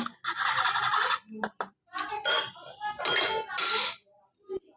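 Small steel strainer clinking and scraping against glass bowls in several short bursts, the loudest clatter near the end as it is handled over the strained egg custard mixture.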